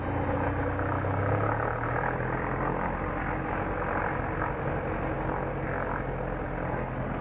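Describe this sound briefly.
Super Decathlon's four-cylinder Lycoming engine and propeller running steadily at low power while the aircraft taxis.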